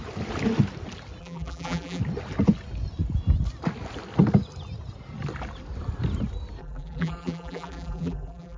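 Small wooden rowboat being rowed with a single oar lashed to a peg: the oar blade dips and splashes in the river, with irregular knocks roughly once a second.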